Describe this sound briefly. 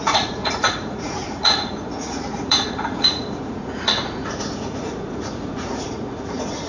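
Glass light bulbs and glass shades of a ceiling light fixture clinking and tapping as bulbs are unscrewed and screwed in by hand.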